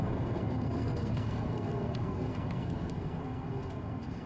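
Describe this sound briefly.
Hino Poncho city bus's diesel engine heard from inside the cabin.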